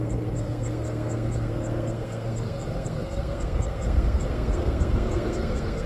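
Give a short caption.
Steady low drone of machinery on an airport apron around a parked airliner, with a few steady hum tones.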